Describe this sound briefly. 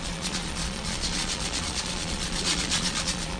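Paintbrush stroking black paint across a small canvas, a fast run of soft scratchy strokes.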